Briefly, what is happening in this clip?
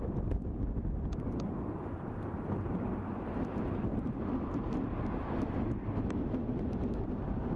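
Wind and rain noise on a camera microphone covered by a plastic bag: a steady low rumble with scattered small ticks throughout.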